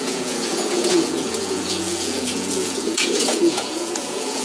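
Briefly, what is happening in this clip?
Several Laudino Sevillano pigeons cooing continuously, their low calls overlapping. A few sharp clicks stand out now and then.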